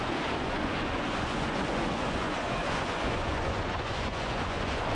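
Loud, steady wind buffeting the microphone and water rushing along the hull of a J/111 sailboat heeled far over in a broach under spinnaker.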